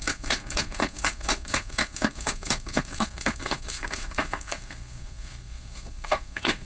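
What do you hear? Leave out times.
A tarot deck being shuffled by hand.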